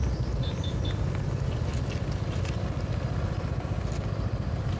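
Low steady rumble of motor vehicles on the road, with three short high chirps about a second in.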